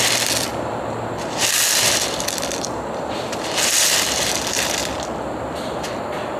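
A paper cup of Nissin Curry Meshi instant rice rustling and rattling as it is turned in the hands, the dry rice shifting inside. It comes in three short swells: near the start, about one and a half seconds in and about three and a half seconds in.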